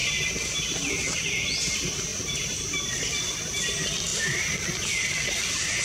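Steady high insect drone with short rising bird calls repeating every second or two.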